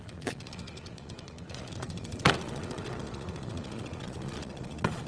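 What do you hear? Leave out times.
BMX bike rolling on a concrete sidewalk, its tyres making a steady low rolling noise, with three sharp knocks from the bike hitting the pavement during manuals.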